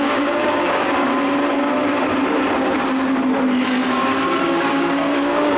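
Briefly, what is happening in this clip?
Several GT3 race cars' engines running hard, a continuous loud engine note that drifts slowly up and down in pitch.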